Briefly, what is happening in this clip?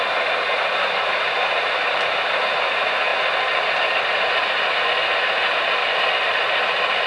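HO-scale model train of three BLI Paragon2 Union Pacific AC6000CW locomotives running past on the track, with a steady mechanical running noise from the moving models.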